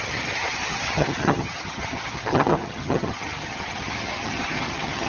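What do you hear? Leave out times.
Cyclone wind rushing through dense trees, with several loud gusts buffeting the microphone.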